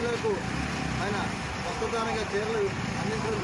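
A man speaking Telugu continuously, with steady road traffic noise behind.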